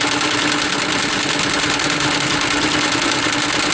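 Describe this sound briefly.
Industrial sewing machine stitching a leather strap, running fast with an even needle rhythm over a steady motor hum.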